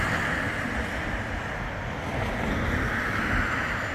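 Wind buffeting the microphone with a steady rushing hiss, over the quiet running of a Bombardier Flexity 2 tram at the platform.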